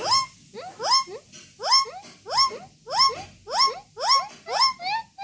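Rose-ringed parakeet (Indian ringneck) calling over and over in a steady rhythm: a short rising squawk roughly every half second to three quarters of a second, each followed by a softer short note. The last couple of calls are softer.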